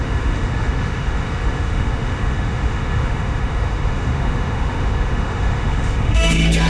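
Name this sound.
wind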